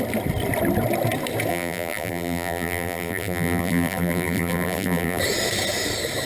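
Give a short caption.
Scuba regulator breathing heard underwater.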